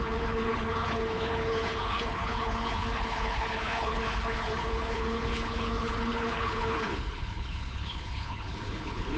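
Motor of a radio-controlled model boat running at a steady pitch, then dropping slightly and stopping about six and a half seconds in, over a low rumble.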